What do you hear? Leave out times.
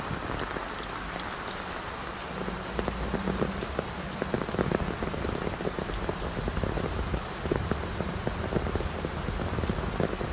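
Rain falling steadily, with many close drops landing as sharp little ticks over an even hiss.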